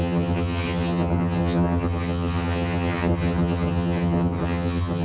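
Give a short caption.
Steady, loud drone of an aircraft engine.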